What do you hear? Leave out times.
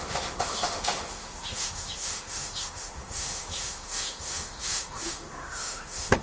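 Small paint roller on an extension handle rolling primer over textured exterior siding: a faint rubbing swish repeated with each quick back-and-forth stroke.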